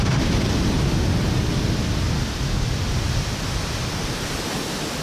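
Ocean surf breaking and washing up a sandy beach, a steady rush of noise with a low rumble, gradually fading out.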